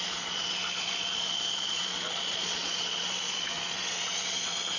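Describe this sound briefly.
Small electric RC helicopter's motor and rotor whining as it spins up and flies.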